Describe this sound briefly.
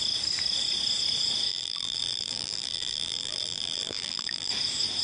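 Night insect chorus.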